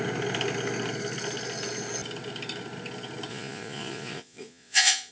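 A metal file and then abrasive paper rasping steadily against a copper tube plug spinning in a drill press chuck, reshaping the bevel on the plug's rim. The rasping stops suddenly after about four seconds, and a single sharp click follows.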